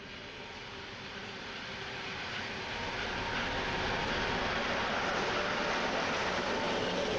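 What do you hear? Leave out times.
BR232 'Ludmiła' diesel-electric locomotive with a 3E electric locomotive coupled behind passing by.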